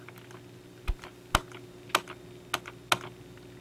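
A few isolated clicks of laptop keys in a quiet room, about six of them at uneven intervals beginning about a second in, the last one sharp at the very end. A faint steady electrical hum sits underneath.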